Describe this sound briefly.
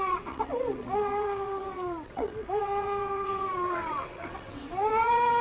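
A baby crying hard while having her ears pierced.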